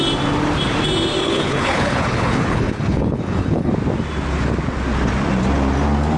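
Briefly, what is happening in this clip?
Classic cars driving slowly past with engines running in traffic.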